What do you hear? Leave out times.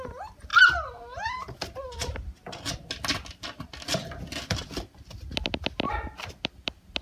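Shiba Inu puppy whining to be let out of its pen: two high whines that slide down in pitch.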